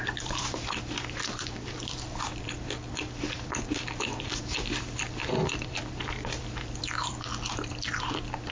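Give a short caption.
Close-miked chewing of thick protein cookies: soft crunches and wet mouth clicks come in irregular clusters, with a low steady hum running underneath.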